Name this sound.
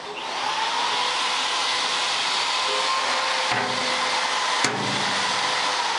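power tool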